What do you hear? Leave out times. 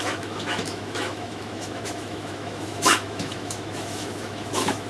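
English bulldog making sounds close to the microphone, over a steady low hum, with scattered sharp clicks and knocks.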